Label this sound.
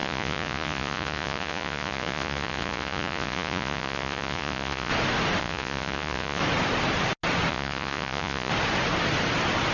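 waterfall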